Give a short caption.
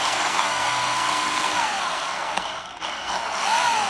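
Electric chainsaw cutting through a green cherry log, its motor whine sagging in pitch under load and picking up again several times.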